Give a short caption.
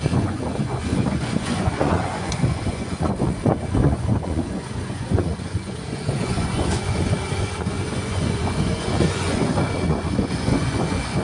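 Heavy wind rush and buffeting on the microphone, mixed with engine and tyre noise from a motorcycle riding at speed.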